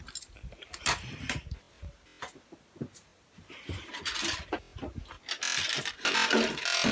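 Scattered clicks and knocks of toys and small plastic objects being picked up and handled, becoming a denser run of clattering and rustling in the last two seconds or so.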